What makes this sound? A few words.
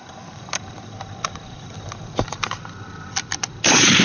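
rifle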